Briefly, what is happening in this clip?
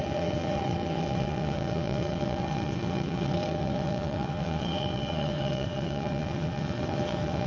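Level-crossing warning alarm sounding a steady two-tone note over the rumble of a KRL commuter electric train and of motorbikes idling at the lowered barrier.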